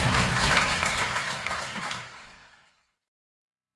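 Audience applauding, fading out to nothing about two and a half seconds in.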